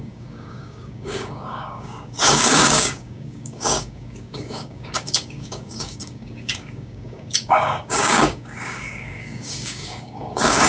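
A man slurping ramyeon noodles off chopsticks: several short, noisy sucking slurps, the loudest about 2.5 seconds in, with faint chewing and small clicks between. Near the end he sips broth from a metal bowl.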